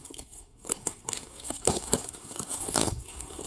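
Clear plastic wrapping on a trading card box crinkling and tearing as it is pulled off by hand, in irregular crackles with a louder burst about two and a half seconds in.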